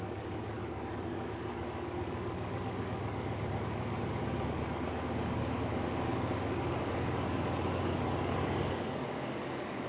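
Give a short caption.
A diesel train's engine running steadily while the train stands at the platform.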